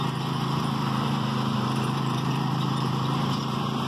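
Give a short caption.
Riding lawn mower engine running steadily as it tows a train of ride-on toy cars and a lawn sweeper across grass.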